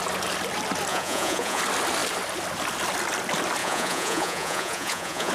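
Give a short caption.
Small lake waves lapping and splashing against a rocky shoreline, a steady wash that swells a little louder now and then.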